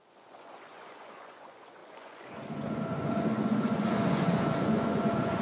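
Wind and water rushing past a sailing catamaran under way, fading in from silence. About halfway through it grows louder and a steady mechanical hum joins the rush.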